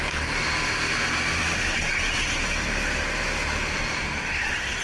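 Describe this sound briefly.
Go-kart engine running at speed, heard from on board the kart, its pitch rising and falling as the kart accelerates out of corners and slows into them, with rolling and wind noise underneath.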